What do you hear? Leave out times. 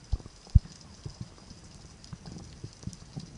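Spearfishing gear heard underwater: irregular muffled knocks and thuds as the spear shaft, with a speared moray eel on it, and the speargun are handled near rock.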